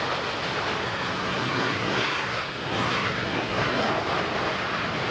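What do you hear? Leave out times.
Boeing 777 freighter's GE90 turbofan engines in reverse thrust during the landing rollout.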